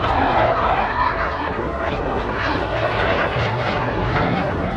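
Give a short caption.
BAE Hawk T1 jets, each with a single Rolls-Royce Adour turbofan, making a low, fast opposition pass.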